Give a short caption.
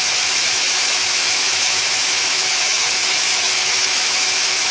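Studebaker Hawk's supercharged V8 running on its first cold start after repair work. It idles steadily.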